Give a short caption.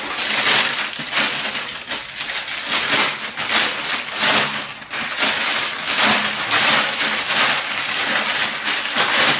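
Plastic wrapping crinkling and rustling as it is pulled off a kids' scooter's deck and handlebar, with a few sharp knocks as the parts are handled.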